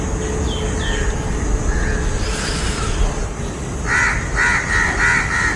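A bird calling: short repeated calls, a couple at the start and a quick run of about five near the end, over a faint steady hum.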